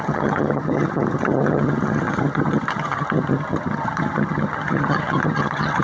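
Corvettes rolling slowly past in line at low speed, their engines running, with wind on the microphone and voices in the background.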